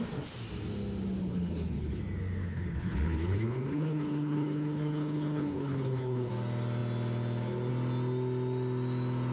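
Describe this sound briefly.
Toyota Supra JZA80's single-turbo 2JZ straight-six running hard on a chassis dyno at about 34 psi of boost.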